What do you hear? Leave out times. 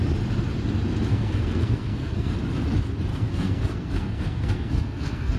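Double-stack container train's well cars rolling past: a steady low rumble of steel wheels on rail, with repeated faint clicks.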